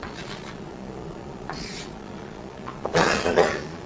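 A person coughs near the end, a short noisy cough in two bursts, after faint chalk strokes on a blackboard in the first second.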